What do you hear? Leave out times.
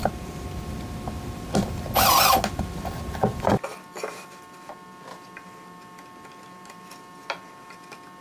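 DeWalt cordless drill driving small screws through a brass piano hinge into wood.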